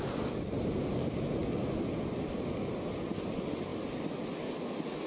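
Steady rushing of breaking surf and wind on the microphone.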